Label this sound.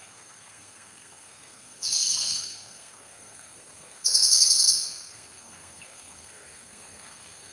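bird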